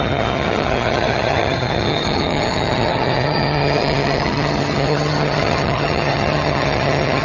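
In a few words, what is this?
diesel locomotive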